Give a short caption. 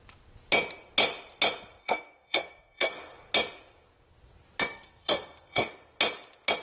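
Hand hammer striking hot steel on an anvil while forge welding a 5160 and 1095 billet.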